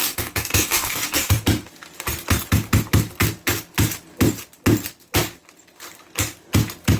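Small hammer tapping rapidly along a glass T8 LED tube inside a plastic bag, cracking and crunching the glass off the LED strip. It is a quick run of sharp taps, about four a second, with a short pause a little after the middle.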